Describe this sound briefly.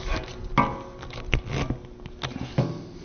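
Scattered small metallic clicks and knocks of a split-nut driver turning brass saw nuts home in a wooden handsaw handle.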